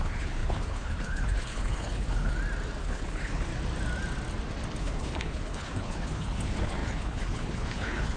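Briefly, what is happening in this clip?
Street ambience: a steady low traffic rumble.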